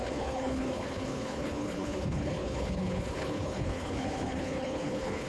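Steady low rumble with a constant hum, typical of a large store's ventilation and air-handling system, with brief faint pitched sounds drifting underneath.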